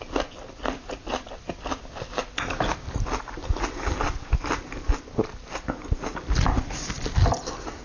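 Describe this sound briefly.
A person chewing kimchi and rice: wet crunching and biting with many small clicks, and a few louder bites along the way.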